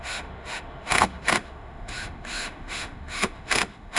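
DeWalt cordless impact driver driving screws into a vinyl fence post, in a series of short bursts.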